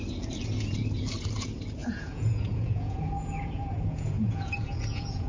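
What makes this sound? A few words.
pruning shears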